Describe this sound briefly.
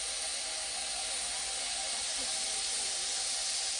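Narrow-gauge steam locomotive standing with a steady hiss of escaping steam.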